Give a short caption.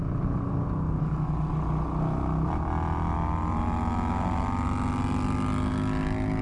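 Harley-Davidson Milwaukee-Eight V-twin motorcycles accelerating hard at highway speed, over wind rush.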